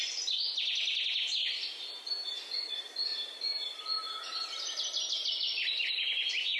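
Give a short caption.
Birds singing: a continuous run of fast, high-pitched chirping trills, many phrases falling in pitch.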